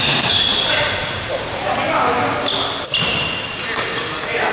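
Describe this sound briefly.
Badminton play in a sports hall: several sharp racket hits on a shuttlecock.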